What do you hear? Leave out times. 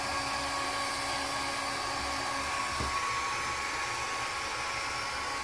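Hand-held hair dryer running steadily, blowing air onto a wet border collie's coat: a constant rush of air with a steady motor whine.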